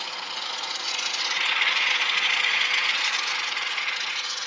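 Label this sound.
refrigerant hose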